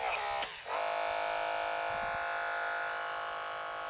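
Battery-powered Holmatro hydraulic rescue tool running: its electric motor and pump give a steady whine. Early on the pitch dips briefly and comes back up, then holds.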